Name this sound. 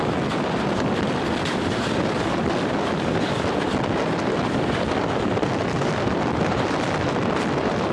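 steam locomotive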